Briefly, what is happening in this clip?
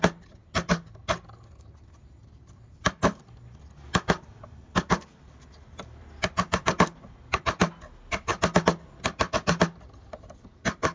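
Wooden mallet driving a carving chisel into wood in quick bursts of several sharp taps, with short pauses between bursts.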